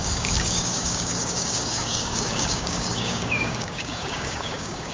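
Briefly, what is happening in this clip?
Steady rush of flowing stream water.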